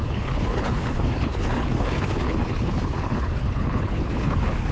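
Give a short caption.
Wind buffeting the action camera's microphone as an electric mountain bike rides a dirt forest trail, with tyre noise and short knocks and rattles from the bike over bumps.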